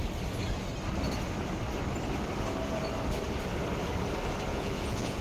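Inside a moving state transport bus: the diesel engine under the cowling beside the driver is running steadily, with the old body panels and fittings rattling over the road.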